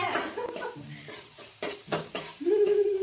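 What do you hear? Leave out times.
Metal spatula scraping and clicking against a wok as instant noodles and vegetables are stirred, with a light sizzle of frying.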